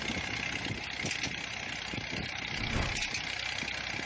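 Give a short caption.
Massey Ferguson 240's three-cylinder diesel engine running steadily under load, driving a tubewell pump through its shaft and belt pulley, with water gushing from the delivery pipe into a tank.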